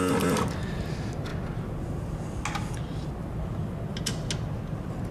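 A short, loud buzz lasting under a second just at the start, then a few light clicks of the plastic trigger handle being handled and fitted against the seat's frame.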